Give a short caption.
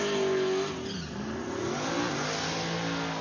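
Drag car's engine held at high revs during a burnout, its tyres spinning against the track.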